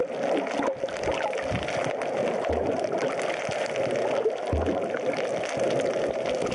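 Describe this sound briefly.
Steady muffled rush of water picked up underwater, with a few soft low thumps scattered through it.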